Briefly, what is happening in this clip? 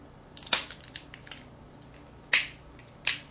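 Plastic casing of a small handheld device cracking and snapping as it is prised apart by hand.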